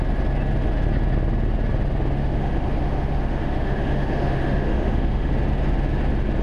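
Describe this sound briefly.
Écureuil helicopter in flight, heard from inside the cockpit: steady rotor and turbine noise, a deep hum with a thin high whine that comes and goes.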